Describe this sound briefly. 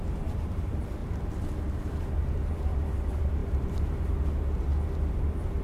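Steady low rumble of city background noise.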